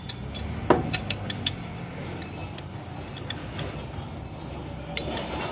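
Metal-on-metal clinks and knocks as a heavy forklift steering knuckle and king pin parts are shifted by hand: one sharp knock about half a second in, followed at once by a quick run of light clinks, and a few more clinks later.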